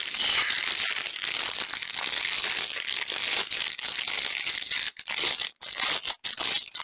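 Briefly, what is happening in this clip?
Clear plastic bag full of small baggies of diamond painting drills crinkling as it is handled and unrolled by hand, the crackle running almost without a break.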